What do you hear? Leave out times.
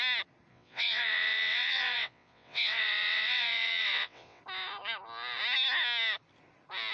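A hedgehog crying out while prodded with a stick.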